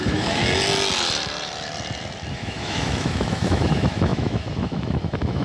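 Minibus taxi driving in city traffic: steady engine and road rumble, with wind buffeting through the open side window. A brief rush of noise comes about half a second in.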